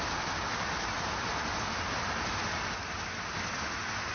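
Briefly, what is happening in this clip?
WAP7 electric locomotive's horn.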